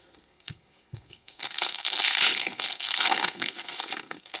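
Foil wrapper of an Upper Deck Synergy hockey card pack torn open and crinkled by hand. A dense burst of tearing and rustling starts about one and a half seconds in, lasts about three seconds and fades out, with a couple of faint clicks before it.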